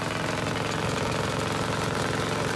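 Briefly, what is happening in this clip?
A Caterpillar D8's two-cylinder petrol pony engine running at a steady speed.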